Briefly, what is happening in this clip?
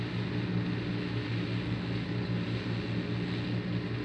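Diesel engine of farm machinery running steadily at a constant speed, growing gradually quieter.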